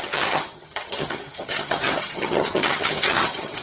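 Inflated 260 twisting balloons squeaking and rubbing against each other in irregular, uneven strokes as they are squeezed and pushed through one another.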